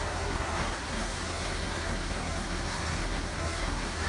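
A trawler's diesel engines running steadily under way, a constant low hum, with water rushing past the hull.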